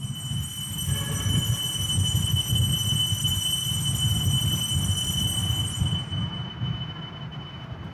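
Altar bell ringing at the elevation of the chalice after the consecration: one steady, high, clear ring with upper overtones that die away over about seven seconds, over a low rumble.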